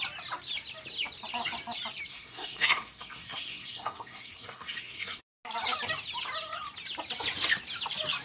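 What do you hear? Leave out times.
A flock of chickens feeding: a continuous chorus of chicks' high peeping.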